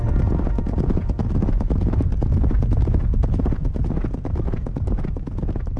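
Hoofbeats of horses moving at pace over desert sand: a fast, continuous run of thuds that gets a little quieter near the end.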